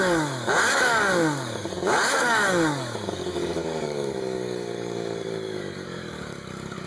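Triumph Daytona 955i's inline three-cylinder engine, breathing through a D&D slip-on exhaust, revved in three quick throttle blips, each rising sharply and falling back, then dropping slowly back to idle.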